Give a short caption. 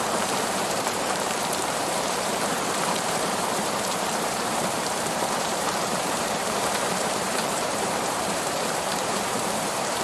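Heavy rain falling steadily on a parking lot, an even, unbroken wash of sound with no single drops or thunder standing out.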